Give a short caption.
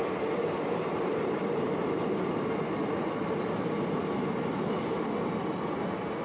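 Passenger train coaches rolling past at speed, a steady wheel-on-rail rumble with clicks over the rail joints.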